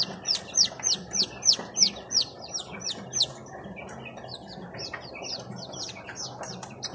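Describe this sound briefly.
A brood of young chicks peeping continuously.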